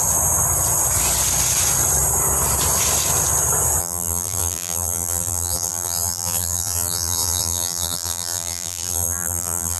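Outdoor insect chorus: a steady, high-pitched buzzing trill of crickets or similar insects. About five and a half seconds in, a bird gives a quick run of short chirps lasting a few seconds, over a steady low rumble and a few brief rustles.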